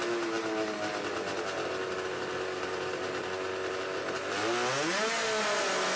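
Loud two-stroke snowmobile engine, running through an open-can silencer, with the sled raised and the track free. Its revs hang and slowly sag, then climb sharply about four and a half seconds in as the throttle opens, and ease back. That throttle is what makes the torque-converter clutch pulleys shift ratio.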